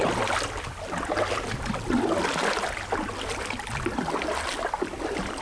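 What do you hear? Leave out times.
Kayak paddle strokes splashing and water lapping against the hull, irregular and fairly loud.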